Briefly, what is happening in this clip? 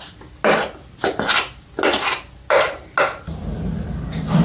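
Metal spoon scraping thick cake batter out of a steel bowl into a cake tin.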